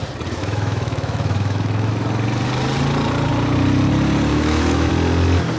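Motorcycle engine accelerating under the rider, its pitch climbing over a few seconds, then dropping briefly near the end at a gear change before rising again.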